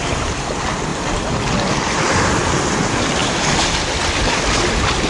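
Sea surf washing and breaking against the rocks of a jetty, with wind buffeting the microphone.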